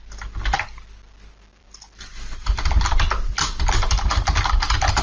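Typing on a computer keyboard: a few scattered keystrokes, then a quick run of key clicks starting about two seconds in and lasting about three seconds.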